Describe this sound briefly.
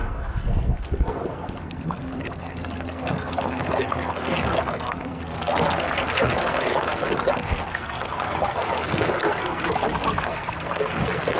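Kayak being paddled with a double-bladed paddle: steady splashing and dripping of water from the paddle strokes.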